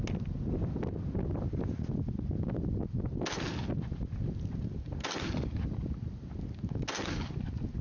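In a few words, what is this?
rifle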